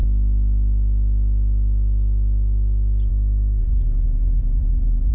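Loud, steady low electrical-type hum with a stack of even overtones, unchanging throughout, after a brief click at the very start.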